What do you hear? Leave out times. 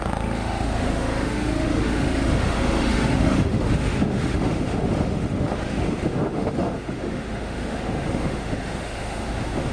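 Eurocopter EC135 helicopter landing, with steady rotor and turbine noise and a thin high turbine whine as it hovers low and settles onto its skids.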